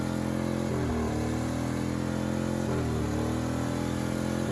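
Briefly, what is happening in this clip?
Full-size van's engine held at high revs in a burnout, its rear tires spinning against the pavement.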